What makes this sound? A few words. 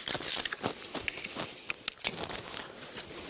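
knife cutting rope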